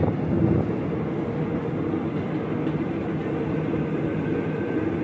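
Soekarno-Hatta Airport Railink electric train running straight through the station at speed, passing close by: a steady rush of wheels on rails with a low hum.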